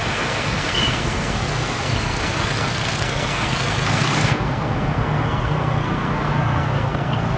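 A motorbike's engine running steadily under way through street traffic, under a steady hiss that cuts off abruptly in the highs about four and a half seconds in.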